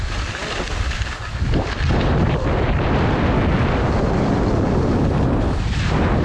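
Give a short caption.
Heavy wind buffeting the microphone of a camera carried by a fast-moving skier.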